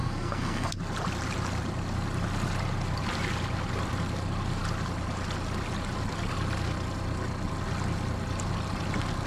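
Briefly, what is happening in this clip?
Outboard motor of a small aluminium tiller boat running steadily at slow trolling speed.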